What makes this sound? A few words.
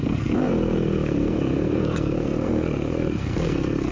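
dirt bike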